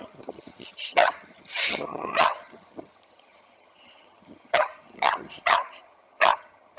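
A Finnish Lapphund crossbreed dog barking sharply and repeatedly at a dachshund that is trying to take her stick: three barks, a pause of about two seconds, then six more in quicker succession.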